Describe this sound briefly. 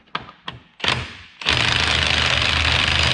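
A few clanks of tools and parts being handled.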